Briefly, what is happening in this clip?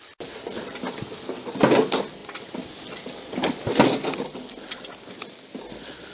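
Wooden boards and junk being moved by hand: an irregular run of knocks, scrapes and clatters, with several loud thumps spread through.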